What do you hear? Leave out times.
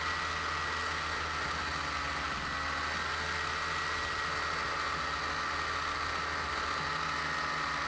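Paramotor engine and propeller running steadily in flight, loud and close, with small shifts in pitch as the throttle changes.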